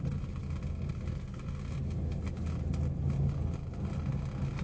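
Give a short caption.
Low rumble of a car on the move, engine and road noise, swelling and easing several times.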